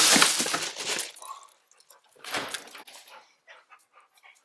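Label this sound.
ice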